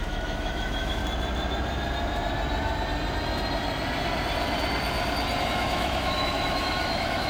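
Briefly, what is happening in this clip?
EWS Class 66 diesel-electric freight locomotive passing slowly at the head of a train of hopper wagons. A steady heavy rumble runs throughout.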